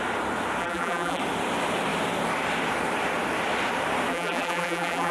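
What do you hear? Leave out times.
Paddy thresher running while paddy is threshed, throwing the straw out far: a loud, even mechanical din without a break.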